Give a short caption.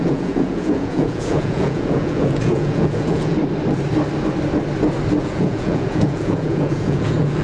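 ALn 668 diesel railcar under way, heard from inside its cab: a steady diesel engine drone mixed with wheel and rail noise from the track.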